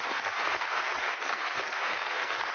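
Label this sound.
applause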